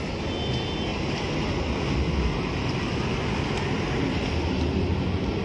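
A heavy container truck driving past close by: a steady noise of its engine and tyres on the road.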